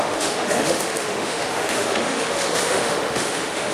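Short strokes and taps of a marker pen on a whiteboard as a circuit diagram is drawn, over low, indistinct voices.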